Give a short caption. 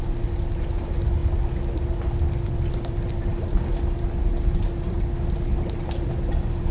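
Heavy monsoon rain falling steadily on a backyard pool and patio, with many sharp drops ticking close by. A steady low hum and a low rumble run underneath.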